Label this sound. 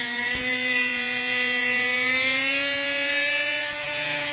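rotary tool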